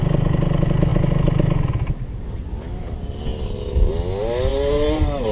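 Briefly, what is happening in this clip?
Two-stroke dirt bike engines revving as the bikes climb a dirt trail, the revs rising and falling with the throttle.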